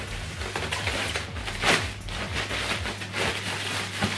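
Plastic packaging bag rustling and crinkling as it is lifted and handled, with a louder crinkle about one and a half seconds in.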